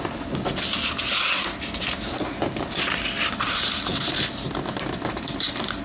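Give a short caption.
A sheet of paper being folded by hand: irregular crisp rustles and swishes as it is bent over and pressed flat, with fingers pressing along the creases.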